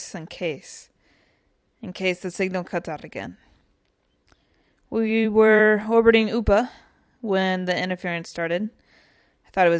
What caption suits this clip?
Speech > Solo speech
“Signal from Orbit” (sci-fi / eerie / transmission log)
A tense, cryptic message from a doomed crew—ideal for sci-fi thrillers, ARGs, or creepy audio logs.
scifi, Script, spacehorror, transmissionscript